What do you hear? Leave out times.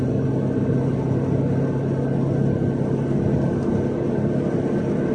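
Cabin noise inside a GAZ-322133 (Luidor-225000) minibus on the move: its UMZ-4216 four-cylinder engine, running on LPG, drones steadily over tyre and road noise.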